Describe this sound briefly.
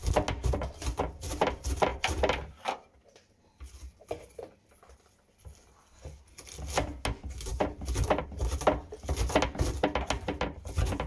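Cleaver chopping cabbage on a wooden board: quick runs of knocks as the blade cuts through the leaves onto the wood.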